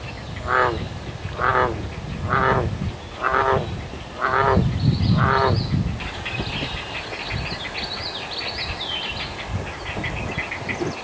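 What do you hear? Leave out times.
Great blue heron nestlings giving their begging calls at the nest as a parent feeds them.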